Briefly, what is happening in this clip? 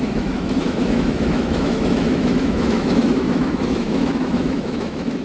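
Taiwan Railway EMU900 electric multiple unit passing close by: a steady, loud rumble of wheels and running gear on the rails as the cars go past.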